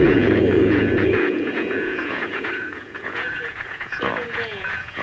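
Sound collage: a falling pitch glide dies away just after the start and a low hum cuts off about one and a half seconds in, over faint steady high tones. Short snatches of voice-like sound follow near the end.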